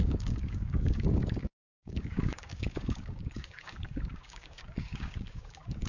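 Wind buffeting the microphone over water slapping against a small outrigger canoe at sea. The sound cuts out completely for a moment near two seconds in; after that the wind is lighter and short splashes and knocks stand out.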